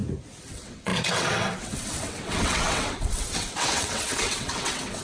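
Plastic wrapping and cardboard rustling and scraping in uneven surges as hands work a bagged speaker in its shipping box, starting about a second in.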